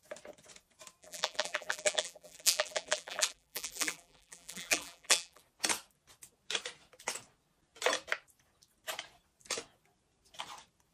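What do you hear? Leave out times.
A plastic water bottle being filled with melted chocolate and worked with a spatula.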